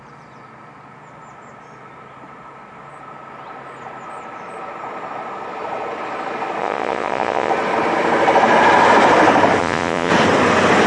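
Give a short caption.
GWR Intercity Express Train sounding two short horn notes.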